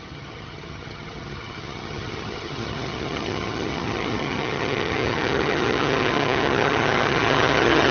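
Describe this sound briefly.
Class 150 Sprinter diesel multiple unit approaching and running past the platform.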